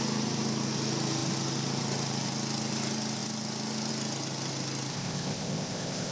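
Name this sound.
snowblower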